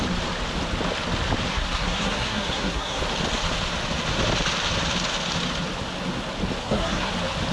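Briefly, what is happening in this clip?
Concrete mixer truck running steadily while its drum discharges concrete down the chute into a tremie hopper, with a steady low engine hum under the noise of wet concrete sliding and pouring.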